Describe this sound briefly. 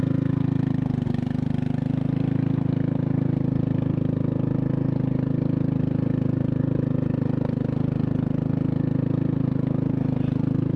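12 hp Briggs & Stratton single-cylinder engine on a garden tractor, running steadily through an open exhaust manifold with no muffler.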